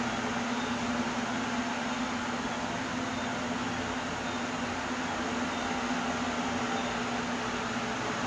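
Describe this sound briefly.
A steady hum over an even hiss, holding one pitch and level without a break.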